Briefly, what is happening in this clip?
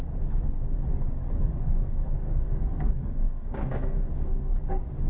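Renault Zoe electric car on the move, with no engine note: a loud, steady low rumble of road and wind noise, with a faint hum and a few brief sharp knocks.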